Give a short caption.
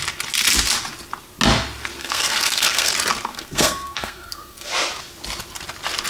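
A knife knocking, chopping and scraping on a plastic cutting board, with leaves being handled between strokes.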